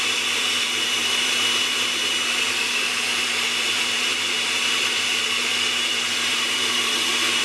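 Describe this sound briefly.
Countertop blender with a glass jar running steadily, churning a liquid cilantro, oil and lemon mixture into a paste, its motor giving a steady hum with a thin high whine.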